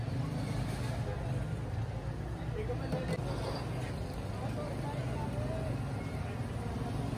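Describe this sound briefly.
Busy street-market din: background chatter of people over passing motorcycle and car traffic.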